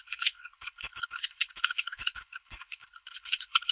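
Typing on a computer keyboard: a fast, irregular run of keystrokes with a short lull past the middle.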